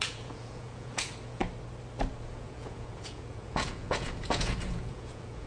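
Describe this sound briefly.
Knocking on a glass storm door.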